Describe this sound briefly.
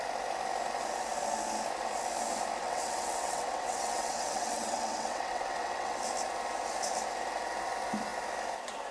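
Bench belt-and-disc sander running with its sanding disc spinning while an abrasive cleaning stick is pressed against the disc, adding a rubbing hiss that swells in a few short spells as the stick scrubs the clogged sandpaper clean.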